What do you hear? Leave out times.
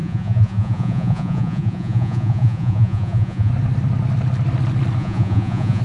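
Sportfishing boat's engine running with a steady low drone, with water rushing along the hull.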